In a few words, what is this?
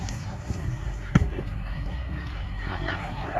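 football kick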